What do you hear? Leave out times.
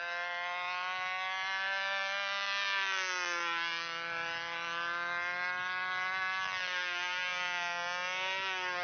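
Two-stroke glow engine of a control-line model plane, a Magnum .40 FSR, running steadily in flight.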